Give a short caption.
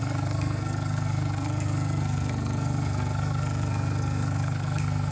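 Mersey 52 toy steam engine running fast with rapid, even exhaust beats.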